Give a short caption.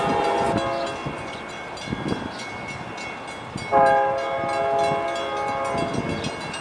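Diesel locomotive's multi-chime air horn sounding a series of blasts, mostly long with one short, from a train approaching on the line. Under the later blasts the rumble of the oncoming train builds.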